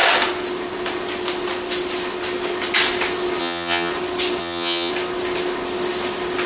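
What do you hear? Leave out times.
Loose unravelled VHS tape crinkling and crackling in scattered small bursts as it is handled and trodden on, over a steady hum in the room.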